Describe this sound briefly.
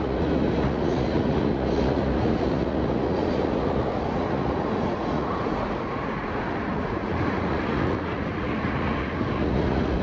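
Loaded freight cars rolling steadily across a steel deck trestle: continuous noise of wheels running on the rails, with a faint wheel squeal now and then.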